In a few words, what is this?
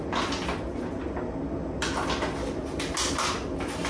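dishwasher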